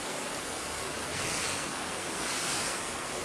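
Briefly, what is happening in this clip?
Steady rushing of nearby flowing water, an even hiss with no pauses.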